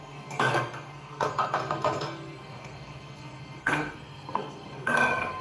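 Small stainless-steel prep bowls clinking against the steel mixing bowl and the counter as salt is tipped in and the bowl is set down: one sharp clink, a quick run of lighter taps, then two more sharp clinks.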